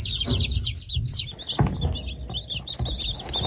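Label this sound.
chicks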